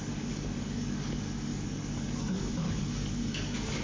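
Steady low machine hum throughout. A fork clicks a few times against a plate, once a little before three seconds in and again near the end.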